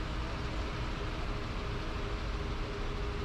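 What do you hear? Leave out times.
Ashok Leyland bus diesel engine running at steady cruise, heard from the driver's cabin beside the engine cover: a constant low drone with a steady whine over tyre and road noise.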